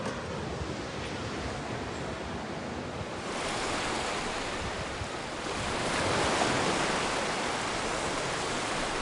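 Ocean surf washing on the beach: a steady rushing noise that swells about three and a half seconds in and cuts off abruptly near the end.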